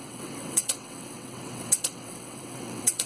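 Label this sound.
relay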